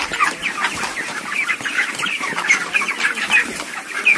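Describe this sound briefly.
A large flock of white broiler chickens clucking and calling without a break, many calls overlapping into a steady chatter.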